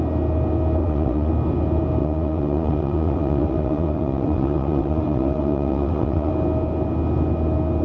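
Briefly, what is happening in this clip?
Steady engine drone of a Boeing 737-800's CFM56-7B turbofans heard inside the cabin over the wing during the climb after takeoff.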